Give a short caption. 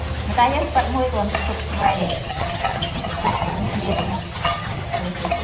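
Noodles being stirred and scooped in a metal pot with a wooden spatula: repeated short clinks and knocks of the utensil against the pot and a steel bowl.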